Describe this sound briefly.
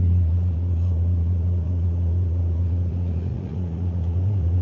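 Steady low drone of a small propeller aircraft's engines and propellers in cruise flight, heard inside the cabin, with a deep, even hum.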